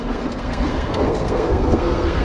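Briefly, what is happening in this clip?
Mountain bike rolling fast down a loose-gravel trail: steady rumble of tyres on gravel and wind on the bike-mounted camera.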